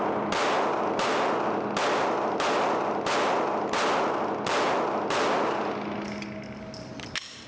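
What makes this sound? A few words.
pistol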